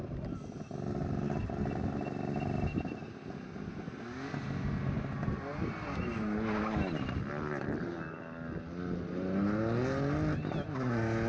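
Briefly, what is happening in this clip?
Rally car engine revving hard, its pitch climbing and dropping again and again with gear changes and lifts.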